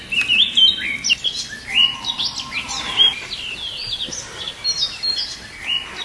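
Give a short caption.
Several songbirds chirping and singing at once, quick overlapping twittering phrases going on without pause.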